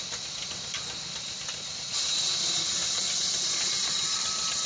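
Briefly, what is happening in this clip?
Diesel-driven band saw mill cutting through a log, a steady high-pitched hiss of the blade in the wood.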